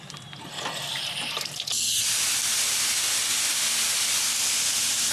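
Garden hose spray nozzle: a few faint handling clicks, a sharp click about one and a half seconds in, then water spraying out with a steady, even hiss.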